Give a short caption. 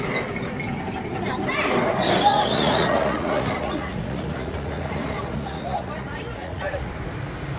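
Electric sugar cane juice press running, its steel rollers crushing a cane stalk fed through it.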